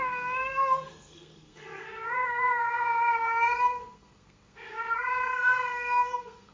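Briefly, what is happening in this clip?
Female domestic cat in heat giving her mating call.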